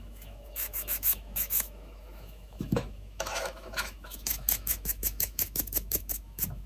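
Quick, faint scratchy rubbing strokes on fingernails, a few in a cluster early and then about three or four a second through the second half: nail-prep work such as filing or brushing off dust before base coat.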